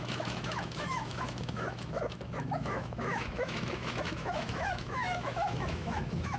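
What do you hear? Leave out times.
Three-week-old puppies whimpering and squeaking in a rapid string of short, high, sliding calls, with newspaper rustling under their paws.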